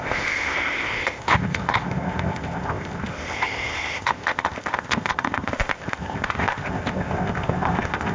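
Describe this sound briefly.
Scuba diver breathing through a regulator, heard underwater.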